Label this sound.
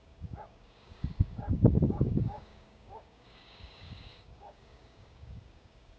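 dog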